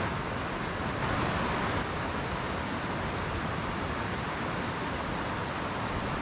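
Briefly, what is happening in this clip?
Steady rush of flowing creek water.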